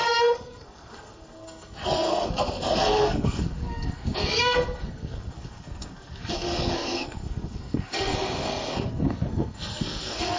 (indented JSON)
{
  "title": "Gothenburg, ferry terminal creeking speech",
  "date": "2010-08-05 12:07:00",
  "description": "the ferry terminal ponton is waiting for the ship to come. As time in water is waves, and waves on matter are sound, this is the time to wait till the ferry arrives.",
  "latitude": "57.70",
  "longitude": "11.95",
  "timezone": "Europe/Copenhagen"
}